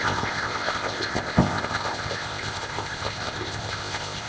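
Steady trickle of running water at a garden fish pond, with one sharp knock about one and a half seconds in.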